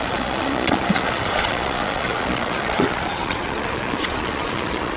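Steady rush of a shallow, fast-flowing river running over gravel, with two short, sharp knocks, one about a second in and one about three seconds in.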